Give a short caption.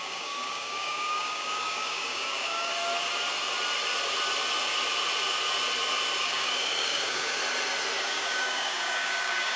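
Remington handheld hair dryer running, its fan whine and airflow shifting as it is switched through its higher speed and heat settings.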